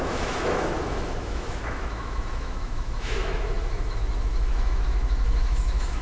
Weymouth, UK - inside St Catherines chapel
Walking around with a dog on a lead inside St Catherines chapel. The recorder was placed on a ledge in the Eastern window, microphones facing inwards, horizontally. Tascam DR05X and editing done in Audacity.